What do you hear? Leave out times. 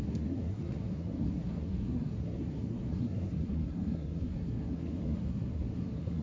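Steady low roar inside a jet airliner's cabin in flight: engine and airflow noise heard from a window seat.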